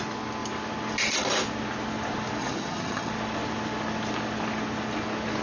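Metal tongs click against a sauté pan a few times about a second in, then the sauce simmers quietly over a steady hum.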